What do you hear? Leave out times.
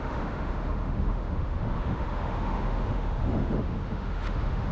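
City street traffic heard from a moving bicycle: a steady road-noise hiss and rumble, with a few cars swelling past.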